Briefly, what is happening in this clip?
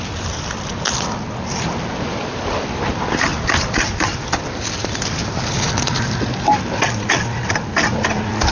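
Hand hoe chopping and scraping into dry sandy soil to cut out weed grass by the roots: irregular sharp strikes, some in quick clusters.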